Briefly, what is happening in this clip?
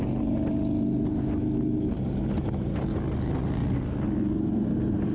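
Motorcycle engine running on the move, its note rising and falling with the throttle, over a steady rushing noise.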